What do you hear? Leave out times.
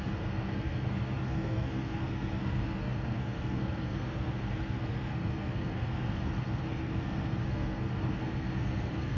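Inside the cabin of a jet airliner taxiing slowly to the gate: a steady low drone of engines and cabin air, with a few held low tones and no change in level.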